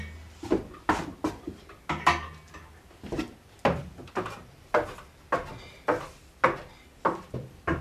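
Footsteps climbing a wooden staircase, about two steps a second, each a short hollow knock on the wooden treads.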